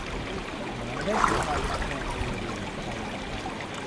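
Steady rush of flowing stream water, with a brief louder swell about one and a half seconds in.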